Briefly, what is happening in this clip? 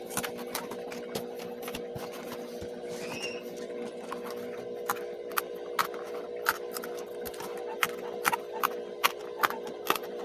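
Small die-cut pieces snapping and popping out of a paperboard puzzle sheet as fingers push them free.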